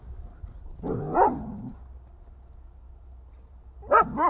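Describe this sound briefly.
A dog barking.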